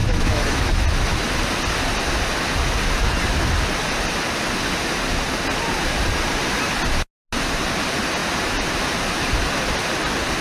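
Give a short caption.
Steady rush of the Brooks Falls waterfall and river rapids.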